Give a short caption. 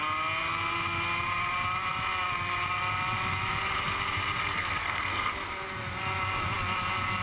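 100cc two-stroke kart engine heard from on board at racing speed, revving high and dropping in pitch several times as the driver lifts for corners.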